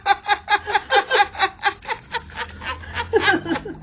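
A man laughing hard without a break: a rapid string of breathy bursts, about five a second, trailing off near the end.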